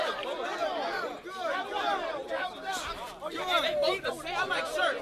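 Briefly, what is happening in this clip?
Crowd of spectators chattering and calling out, many voices overlapping, around a street boxing match.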